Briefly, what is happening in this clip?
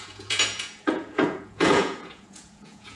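Irregular knocks, clunks and clattering of a motorcycle saddlebag and its quick-disconnect mounting bracket being positioned and fitted against the rear fender.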